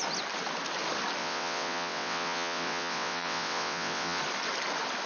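Steady rush of a swift river running high, at about 200 cubic feet per second.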